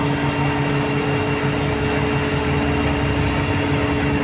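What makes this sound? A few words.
machinery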